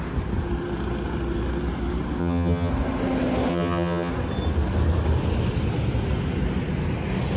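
Road traffic: motor vehicles running past on the road, a steady rumble of engines and tyres. There is one short knock just under two and a half seconds in.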